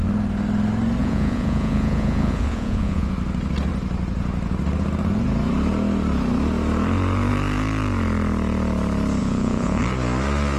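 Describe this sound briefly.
Adventure motorcycle engine running under way on a dirt trail, its revs rising and falling over and over with throttle and gear changes.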